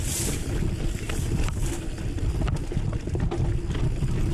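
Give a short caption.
Mountain bike riding over rocky dirt singletrack: a steady wind rumble on the microphone.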